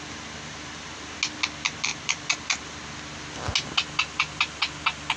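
Green parakeet giving short, sharp shrieking calls in two quick runs of about four to five a second: about seven calls starting near one and a half seconds in, then after a one-second pause about nine more.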